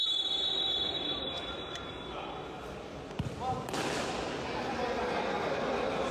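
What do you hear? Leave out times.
Futsal ball kicked and bouncing on a hard indoor court.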